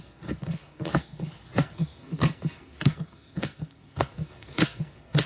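Kitchen knife chopping peanuts on a board: a steady run of sharp knocks, two to three a second.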